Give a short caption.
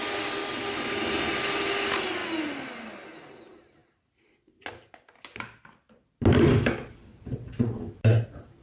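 Electric hand mixer running steadily with a motor whine as its beaters whip cream in a plastic bowl.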